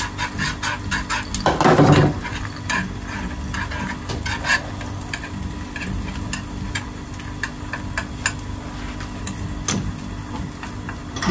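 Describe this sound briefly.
Wire whisk beating eggs in a plastic bowl.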